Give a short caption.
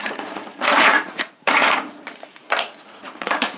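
Hard plastic parts of a stacking shelf rack clicking and knocking as the posts are handled and pushed into the corners of the shelf trays, an uneven clatter of small impacts.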